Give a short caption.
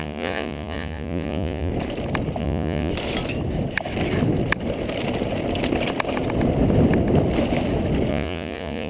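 2014 Kona Process 134 mountain bike ridden down a dirt singletrack: a steady rush of wind and tyre noise on the microphone.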